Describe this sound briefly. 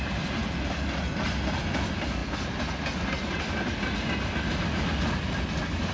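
Freight train of open gondola wagons rolling past at speed, the wheels clattering rapidly over the rail joints, with a steady high-pitched ringing tone and a low rumble throughout.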